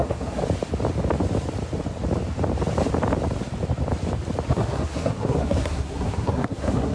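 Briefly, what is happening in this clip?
Steady wind buffeting the microphone over the rush of churning wake water behind a fast-moving small boat.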